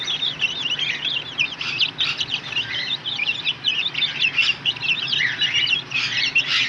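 A flock of chicken chicks, about twelve days old, peeping continuously in many overlapping short, high chirps.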